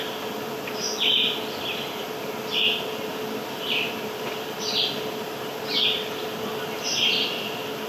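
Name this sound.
bird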